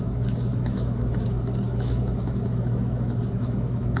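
Pen writing on a planner page: faint, irregular scratches and light ticks of the tip on the paper, over a steady low hum.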